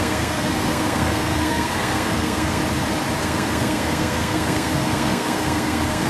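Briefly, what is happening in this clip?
Outrigger boat's engine running steadily while under way, a constant hum over the rush of water along the hull.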